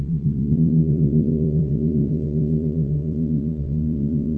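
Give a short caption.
Large suspended gong, tuned to G#1 (about 52 Hz), played gently with a padded mallet.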